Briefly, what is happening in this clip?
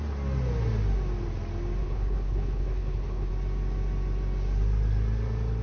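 1999 Porsche Boxster's flat-six engine heard at the tailpipe, started after its oil change to circulate the fresh oil.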